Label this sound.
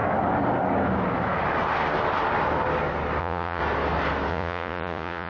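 aircraft engine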